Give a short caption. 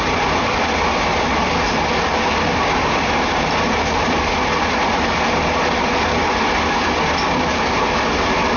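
Taiwan Railway non-air-conditioned ordinary-class passenger car running at speed: a steady rumble of wheels on rails and rushing air, heard through the open end door. A few brief high clicks come through now and then.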